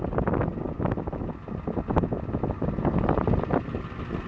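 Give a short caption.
A vehicle engine idling steadily.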